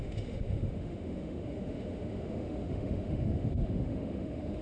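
Strong typhoon wind buffeting the camera's microphone: a low, uneven rumble that swells with the gusts, strongest about three and a half seconds in.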